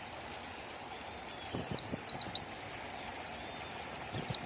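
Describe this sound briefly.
White-eye (pleci) singing.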